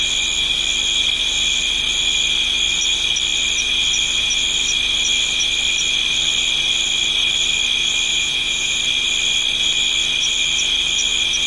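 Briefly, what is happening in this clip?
Night insect chorus of crickets: a steady, shrill trill, with a higher chirp pulsing in an even rhythm over it.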